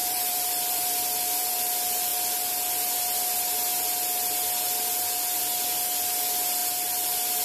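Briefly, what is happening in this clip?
Small electric air pump running steadily with a whining hum and rushing air, inflating a vinyl inflatable chair.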